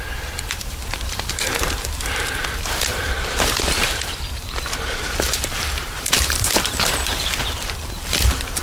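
Rustling and scattered sharp cracks as a Jerusalem artichoke plant's root clump and tubers are pulled up out of loose compost and handled, the loudest cracks about six and eight seconds in.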